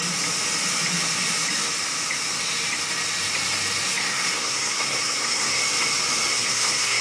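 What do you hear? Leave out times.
Belt-driven vertical band saw running steadily while ripping a wooden plank, a loud continuous mechanical noise with a high-pitched whine.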